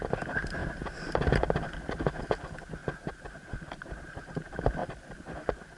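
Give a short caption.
Mountain bike rolling fast over a dirt forest trail, heard from a helmet camera: tyre noise with frequent sharp rattles and knocks as the bike jolts over the ground. A faint steady high tone runs underneath.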